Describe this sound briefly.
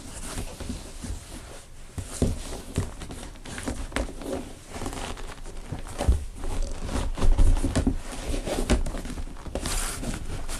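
Bare foot rubbing, pressing and stepping on a leather lace-up lineman work boot lying on a wooden floor.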